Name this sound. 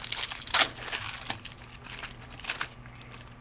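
card pack wrapper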